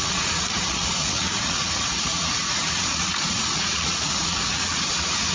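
A steady hiss with a low hum runs under everything. A few faint crinkles and clicks come from dried leaves and string being handled as a rice dumpling is tied, about half a second in and again about three seconds in.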